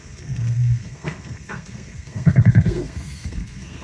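A ewe making low, closed-mouth murmuring calls to her newborn lamb as she licks it dry: a short low hum about half a second in, then a louder, rapid fluttering low call a little past halfway.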